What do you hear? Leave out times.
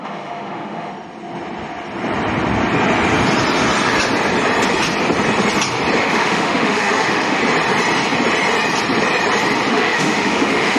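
Fukuyama Rail Express container freight train passing over a level crossing.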